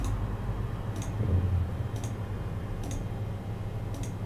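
Computer mouse button clicking about five times, roughly once a second, as profiles are selected one by one, over a low steady hum.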